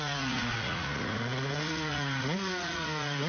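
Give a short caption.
KTM SX 125 two-stroke single-cylinder engine idling.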